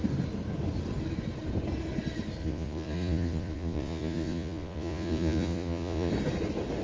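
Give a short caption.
CSX freight train's locomotive horn sounding three blasts.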